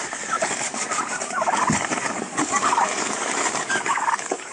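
Young Big 6 turkeys giving short calls several times, over the rustle and light patter of crushed shell grit being poured from a plastic sack into a plastic bowl.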